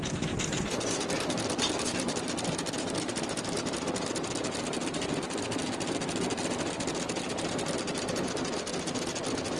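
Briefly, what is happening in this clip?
Analogue perpetual-calendar wall clock's motorised movement whirring with a fast, steady ticking as it drives the hands around to the corrected time.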